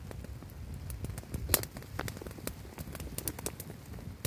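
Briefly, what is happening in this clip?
Small twig campfire crackling.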